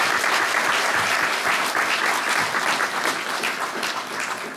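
Audience applauding, many hands clapping at once, fading away toward the end.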